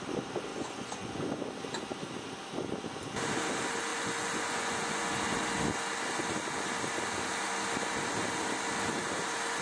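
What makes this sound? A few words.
engine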